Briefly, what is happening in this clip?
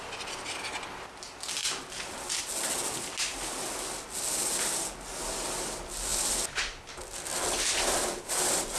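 Paint roller rolling two-part polyurethane into the fabric skin of a skin-on-frame kayak deck.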